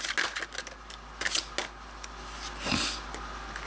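A deck of oracle cards being shuffled by hand: an irregular run of short, sharp card snaps and clicks, thickest in the first couple of seconds and sparser after.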